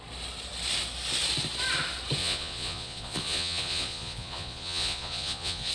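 Thin plastic trash bag rustling and crinkling as it is opened and stretched over the rim of a trash can, with a few soft knocks as it is worked on.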